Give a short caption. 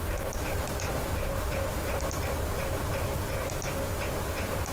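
Computer mouse clicking, single and paired clicks at irregular intervals, as components are placed one by one. A faint steady hum lies under it.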